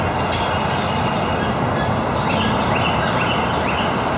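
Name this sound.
bird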